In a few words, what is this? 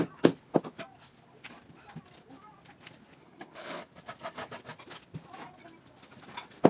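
masonry tapping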